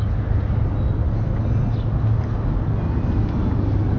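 Steady low rumble of background ambience, with a few faint short high tones above it.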